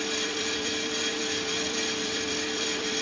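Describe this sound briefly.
Santoker R6 gas-fired drum coffee roaster running mid-roast. It gives a steady mechanical hum with a constant pitch, from the drum motor and exhaust fan with beans tumbling in the drum. The roast is still before first crack, with no cracks heard.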